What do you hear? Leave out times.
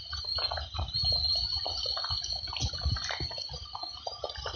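Coconut-milk curry with catfish and vegetables simmering in a wok: faint, irregular bubbling pops over a low rumble.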